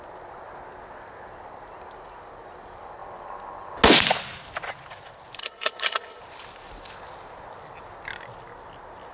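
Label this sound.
rifle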